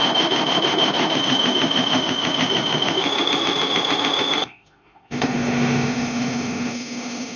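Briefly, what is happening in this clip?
A ring cutter on a milling machine cutting a stainless steel ball as it turns in a spindle.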